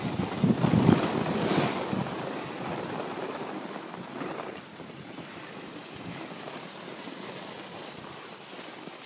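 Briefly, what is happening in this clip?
Wind rushing over a moving phone microphone, mixed with skis scraping and hissing over packed snow on a downhill run.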